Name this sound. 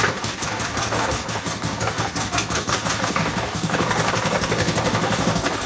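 small gas engine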